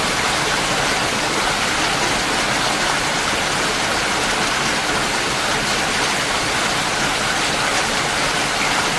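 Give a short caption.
Steady rain falling, an even hiss with no single drops or other sounds standing out.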